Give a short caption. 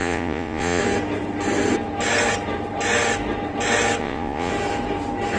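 Large centre lathe turning a steady band on a Caterpillar 777 haul-truck suspension strut.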